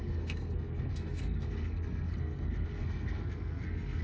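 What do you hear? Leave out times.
Volvo EC300 excavator's diesel engine running steadily, heard from inside the operator's cab as a low, even drone.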